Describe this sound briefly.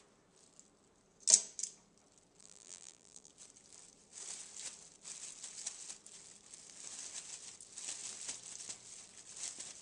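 Kitchen handling sounds: a plastic bag of flour crinkling in short bursts, with scattered clicks and knocks of dishes and metal tongs on the counter.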